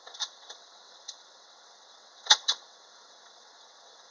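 A few scattered short clicks over a faint background hiss, the loudest a quick pair about two and a half seconds in.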